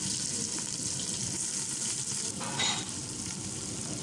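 Sliced onions sizzling as they go into hot oil in a large steel pot: a loud, steady hiss with a brief louder burst near the middle, easing slightly afterwards.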